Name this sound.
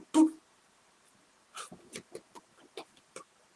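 voice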